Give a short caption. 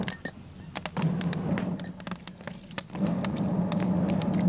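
Wood fire crackling inside a clay furnace shaft, with sharp pops and snaps all through.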